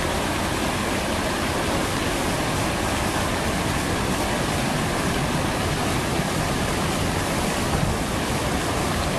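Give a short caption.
Water jets of the World War II Memorial fountain spraying and splashing into its pool.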